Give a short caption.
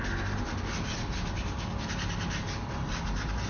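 A paintbrush scratching and rubbing across canvas paper in short strokes.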